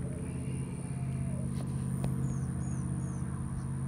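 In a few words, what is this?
hum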